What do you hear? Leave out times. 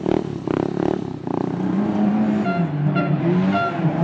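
Racing engines running loud on a cinder speedway track.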